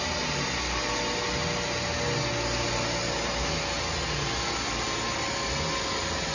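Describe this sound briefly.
Steady fan-like rushing of air on a rolling road.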